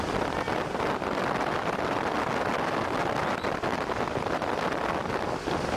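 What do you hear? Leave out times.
Steady loud rush of a tow boat's motor running at speed, mixed with water spray hissing off a barefoot skier's feet and wind buffeting the microphone.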